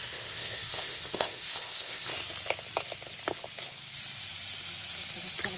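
Whole small crabs sizzling in sauce in a steel wok, with a spatula scraping and knocking against the wok as they are stirred. The strokes stop about two-thirds of the way through, and the sizzling goes on.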